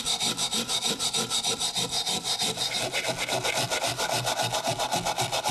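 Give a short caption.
Hand steel wire brush scrubbing heavy rust off an old padlock in rapid back-and-forth strokes.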